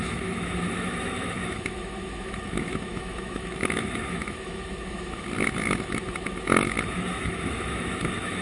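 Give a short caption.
Airbus A330-200 cockpit noise during a slow taxi: a steady hum with a few level tones, broken by scattered light rattles and clicks.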